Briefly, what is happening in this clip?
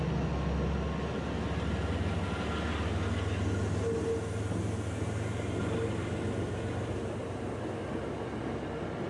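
MBTA commuter train with a diesel locomotive pulling into the station.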